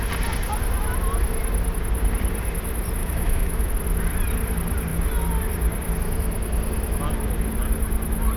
Riehl, Köln, Deutschland - Rhein meadows, riverside path
Köln, path alongside river Rhein, ambience, crickets, drone of ships, a group of youngsters from the nearby youth hostel
(Sony PCM D50, Primo EM172)